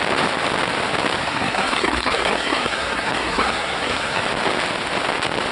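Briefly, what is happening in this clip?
Underwater crackling of snapping shrimp on a coral reef: a dense, steady mass of tiny pops like frying fat, swelling louder now and then.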